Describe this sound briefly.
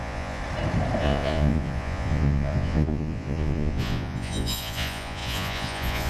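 Heavy steel rigging chain rattling and clanking against a steel trailer deck, with several separate metal clanks later on, over a steady low rumble of heavy vehicles.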